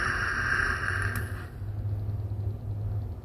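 Air hissing through an Innokin iSub Apex vape tank on a Cool Fire 4 mod during a long draw, with a whistle-like tone, cutting off suddenly about one and a half seconds in. A low steady hum remains after it.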